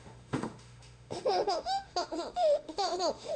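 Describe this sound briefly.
Toddler laughing.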